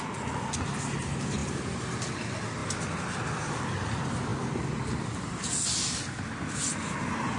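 Road traffic passing over a bridge: a steady rumble of vehicles that swells and fades as they go by, with a few light clicks.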